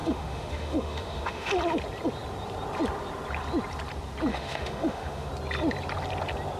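Repeated animal calls: short, low notes that each drop in pitch, about two a second, over a steady low rumble.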